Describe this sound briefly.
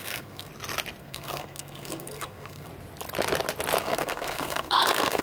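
Someone biting and chewing crunchy food close to the microphone.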